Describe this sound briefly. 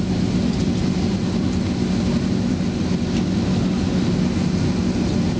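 Airbus A380 cabin noise during descent: a loud, steady, low rush of engines and airflow heard from a window seat.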